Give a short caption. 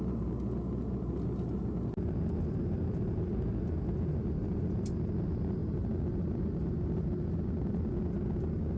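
Loud, steady cabin noise of a Boeing 737 in flight: jet engines and rushing air heard from a window seat, deep and rumbling.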